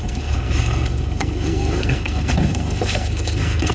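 Pickup truck heard from inside the cab as it rolls slowly over rough grassy ground: a steady low engine and road rumble, with one sharp knock about two and a half seconds in and a few lighter clicks.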